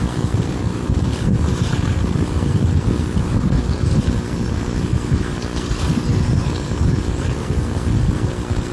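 Wind buffeting the microphone: an uneven low rumble that swells and falls in gusts.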